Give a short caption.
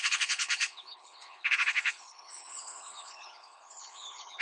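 Birds chirping in the background.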